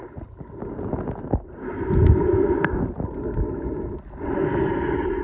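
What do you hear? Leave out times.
Muffled water sloshing and gurgling around a camera held just under the surface.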